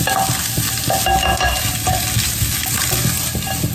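Vegetables and egg stir-frying in a nonstick pan over a high gas flame: steady sizzling as the pan is tossed, with a spatula knocking and scraping against the pan, briefly squeaking about a second in.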